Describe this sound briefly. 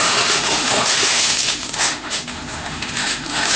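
Parchment paper crinkling and rustling as it is cut away around the rim of a cake tin.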